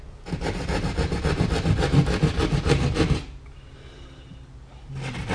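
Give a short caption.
Hand-cutting an electrical box opening in a drywall wall: a series of sharp taps and knocks.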